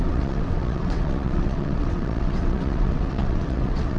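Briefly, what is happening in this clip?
Steady hum of the Echizen Railway MC6001 electric railcar's on-board equipment, heard inside the cab while it stands still at a station.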